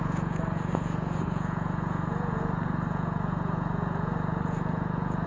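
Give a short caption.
A vehicle engine running steadily with a low, even drone and fine rapid pulsing, heard from on board while moving, with rushing wind and road noise over it.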